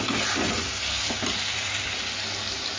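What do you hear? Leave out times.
Chopped tomatoes sizzling as they fry in hot spiced onion masala in a metal kadhai.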